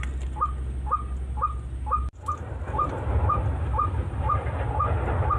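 A bird calling, a short falling note repeated steadily about twice a second, with the sound briefly cutting out about two seconds in.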